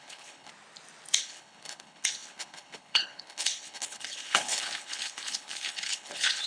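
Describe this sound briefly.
Kitchen utensils and dishes clicking and knocking irregularly, light clicks with a few louder knocks.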